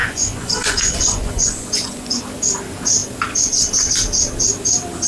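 Eggs cracked into a ceramic bowl, one after another, with a few sharp clicks of shell. Behind them, a high chirping repeats about three times a second without a break.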